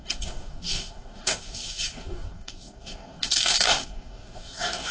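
Dry spaghetti being snapped in half: a run of short brittle cracks, with a louder crunch a little after halfway and a longer rustle near the end.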